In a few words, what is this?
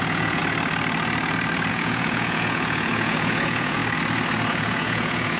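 tractor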